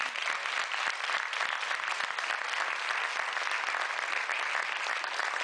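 Audience applauding steadily, many hands clapping together at the close of a talk.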